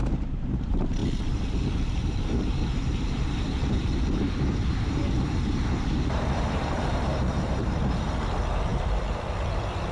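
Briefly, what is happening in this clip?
Wind rumbling on a bike-mounted camera's microphone, mixed with tyre and street-traffic noise, while riding a road bicycle through city streets.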